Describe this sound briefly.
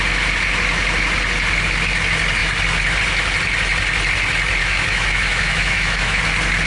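HMMWV M998A1's 6.2-litre V8 diesel engine running steadily, newly brought back to life after restoration.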